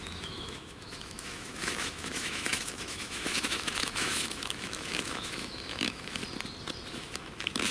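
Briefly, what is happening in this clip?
Camo poncho fabric rustling and crinkling in irregular handfuls as it is worked out of its stuff sack.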